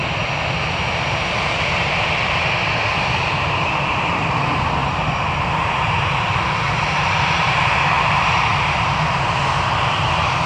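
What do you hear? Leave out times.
Airbus A321 twin jet engines at high power on the takeoff run: a steady jet noise with a strong hiss that swells and eases several times.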